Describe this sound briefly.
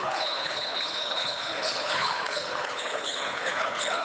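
Basketball being dribbled on a hardwood gym floor during live play, with shoes squeaking and players and spectators calling out, all echoing in the large gym.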